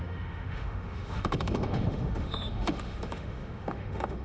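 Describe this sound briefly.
Wind rumbling on the microphone, with scattered sharp clicks and knocks from the fishing rod and line being handled as a small bass is worked free and reeled in.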